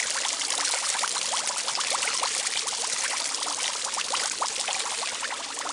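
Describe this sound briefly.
Gas bubbles fizzing up through the water of a small electrolyser's storage cylinders.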